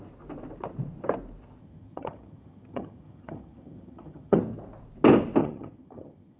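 Footsteps on a hard floor, light knocks about every half second to second, then a door thudding twice, opened and shut, about four and a half and five and a half seconds in, the second thud the loudest.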